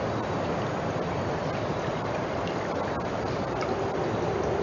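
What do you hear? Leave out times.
Rainforest ambience: a steady high-pitched insect drone over the even rush of a running stream, with a few faint calls now and then.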